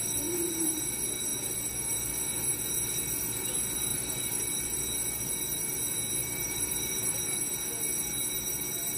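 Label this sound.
departure bell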